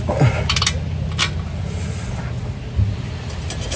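Scattered metallic clicks and clinks of a socket wrench on the oil-pan drain plug as it is refitted and snugged down, with a soft low thud about three seconds in.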